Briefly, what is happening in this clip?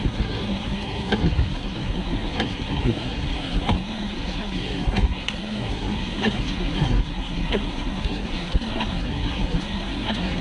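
Car interior noise while driving on a wet road in rain: a steady low rumble of engine and tyres on wet pavement, with scattered light ticks of raindrops hitting the windscreen.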